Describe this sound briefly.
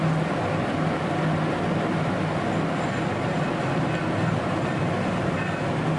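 Electric arc welding: the steady crackling hiss of the welding arc on a metal plate, in three cut-together stretches.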